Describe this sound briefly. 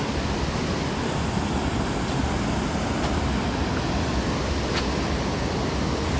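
Steady rush of river water spilling over a low weir, an even, unbroken noise.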